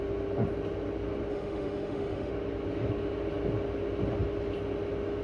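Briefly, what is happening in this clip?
Plastic clicks and knocks from handling a solar panel's junction box and its broken connector latches.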